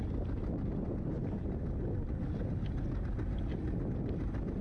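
Strong wind buffeting the microphone on an open boat: a loud, steady low rumble.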